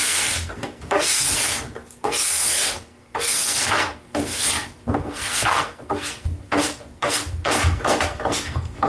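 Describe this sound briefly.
Wax scraper drawn again and again along a snowboard base, scraping off hot wax while it is still warm.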